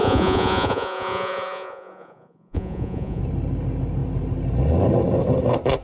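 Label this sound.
car engine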